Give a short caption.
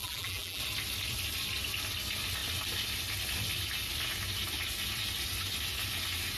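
Sesame-coated chicken mince patties deep-frying in hot oil: a steady sizzle with fine crackling, the sesame seeds popping in the oil.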